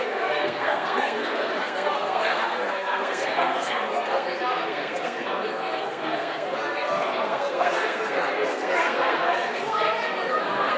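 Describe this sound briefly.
Many people chatting at once in a large hall, a steady mingle of overlapping conversations with no single voice standing out.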